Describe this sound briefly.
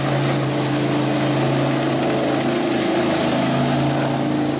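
A jet boat's engine running as it passes close by.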